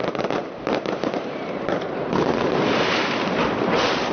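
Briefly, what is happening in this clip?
Fireworks display.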